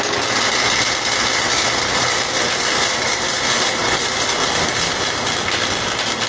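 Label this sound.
welder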